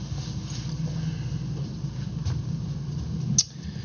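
Room tone in a lecture room: a steady low hum, with a few faint clicks, the sharpest a little before the end.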